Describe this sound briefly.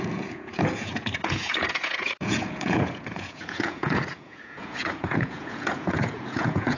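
Skateboard wheels rolling on concrete, broken by many sharp clacks of tail pops, board slaps and landings as tricks are tried.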